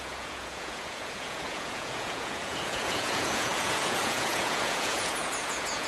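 A steady rushing noise with no tone in it, swelling about three and a half seconds in and easing a little near the end.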